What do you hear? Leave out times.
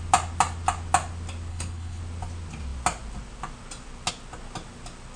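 Fruit being chopped in a glass bowl with a hand utensil.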